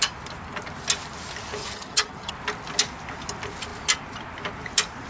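High-lift jack being pumped by its long handle to lift the front of a Jeep: sharp metal clicks from the jack's climbing mechanism on the steel bar about once a second, with fainter clicks between.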